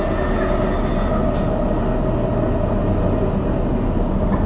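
Bombardier B-series electric multiple unit running on the line: a steady rumble of wheels on track with a constant electric motor whine.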